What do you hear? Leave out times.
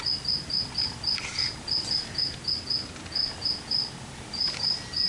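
Insect chirping.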